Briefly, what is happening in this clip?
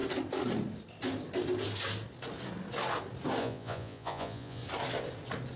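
Steel trowel spreading and scraping wet cement mortar across the back of a ceramic tile, in many short, irregular strokes with light taps.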